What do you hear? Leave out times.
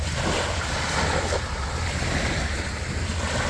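Small sea waves breaking and washing up over sand at the shoreline, in slow surges, with wind on the microphone as a steady low rumble.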